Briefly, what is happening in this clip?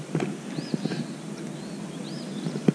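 Scattered light knocks and clicks around a small boat as a long jig pole and its line are worked by hand.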